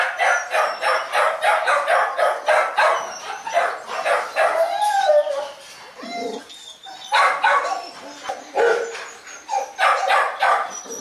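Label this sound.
dog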